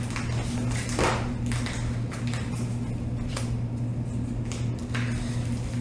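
Pokémon trading cards being handled and laid down on a floor: scattered short taps and slides, one louder about a second in, over a steady low hum.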